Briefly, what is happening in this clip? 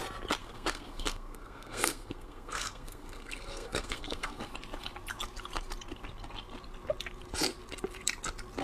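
Close-miked mouth sounds of eating: wet biting and chewing of headless peeled shrimp in spicy marinade and of crunchy gongcai stems, with many short crunches and clicks throughout.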